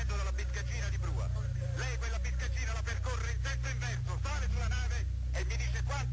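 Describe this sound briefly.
A man's voice speaking Italian over a telephone line, giving orders in a recorded phone call between the Italian Coast Guard and the captain of the sinking ship, with a steady low hum underneath.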